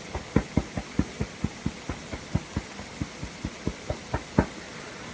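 Fingertips tapping on the under-arm point of the side of the chest, through a jacket, for EFT tapping. The taps are soft, even and about four or five a second, and they stop near the end.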